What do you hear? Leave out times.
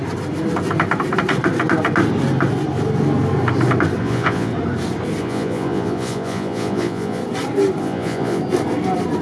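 Paintbrush bristles scrubbing over a moulded gypsum plaster panel.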